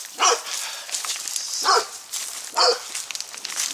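A pit bull barking, three short sharp barks about a second apart, the second and third the loudest.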